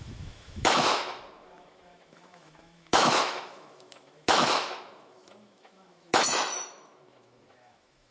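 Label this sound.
handgun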